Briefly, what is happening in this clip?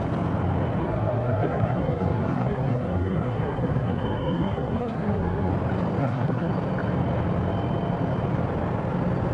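Steady low drone of harbour tugboats' diesel engines working a large container ship alongside the quay, with a faint high whine that comes and goes.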